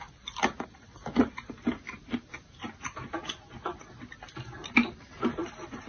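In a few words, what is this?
chewing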